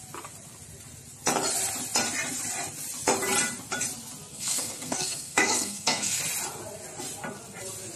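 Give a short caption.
Coriander, mint and garlic sizzling in oil in a wok, with a metal spatula stirring and scraping against the pan.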